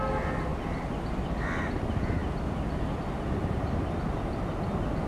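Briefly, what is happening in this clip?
Crows cawing several times, in short separate calls, over a steady low rumble from a WDM-3A diesel locomotive approaching in the distance.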